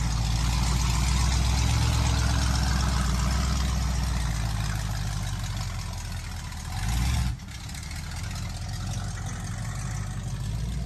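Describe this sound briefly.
Ford pickup mud truck's engine revving and running under load as it drives through muddy water.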